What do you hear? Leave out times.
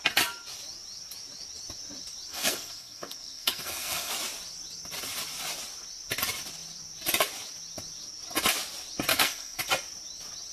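Steady high-pitched drone of insects, with scattered clicks, knocks and rustles throughout.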